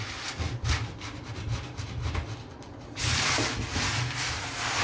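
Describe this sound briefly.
Glass shower door being worked on its hinges, with a few knocks as the rubber bumper on the glass meets the clear corner protector on the sink edge, and longer rubbing sounds in between.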